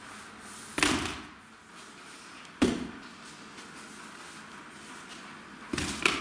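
Four sharp thuds of bodies and limbs hitting a padded floor mat during a grapple. They come about half a second in, nearly two seconds later, and as two quick ones close together near the end.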